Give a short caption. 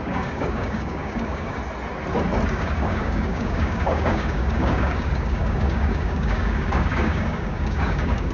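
1928 Kawasaki-built wooden tram with nose-suspended traction motors running along the track: a steady low rumble of motors and running gear, with frequent irregular clacks and knocks of the wheels over the rails.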